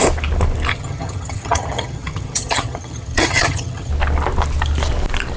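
Close-miked eating with the hands: wet chewing and smacking, and fingers mixing rice and curry on a plate, with scattered irregular clicks against the plates and one sharper click about three and a half seconds in.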